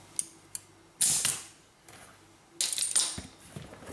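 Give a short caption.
Mole grips clinking and clicking against a spring hose clamp and the dishwasher's plastic frame as the clamp is squeezed and slid along a rubber pipe: scattered short metallic clicks and knocks.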